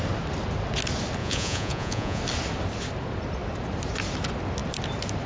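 A sheet of thin origami paper (kami) being folded and creased by hand: a scatter of short, crisp paper crinkles and rustles over a steady low rumble.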